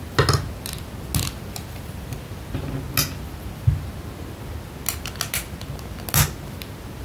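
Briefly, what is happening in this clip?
Plastic Lego plates being pressed and snapped together by hand: sparse, irregular sharp clicks, one much louder than the others.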